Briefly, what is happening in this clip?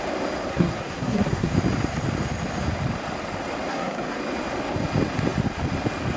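Helicopter engine and rotor noise heard from on board the helicopter, steady throughout, with a faint steady high whine.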